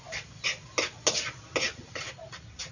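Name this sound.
stirring spoon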